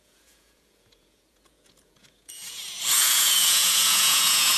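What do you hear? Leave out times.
Cordless drill boring holes through a wooden batten.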